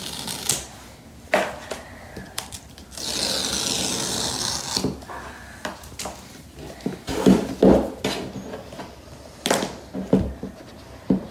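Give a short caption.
Cardboard and paper packaging being torn open.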